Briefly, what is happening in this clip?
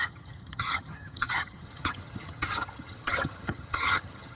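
Diced fat sizzling in a large wide steel pan, with a metal spoon scraping and stirring against the pan in repeated strokes.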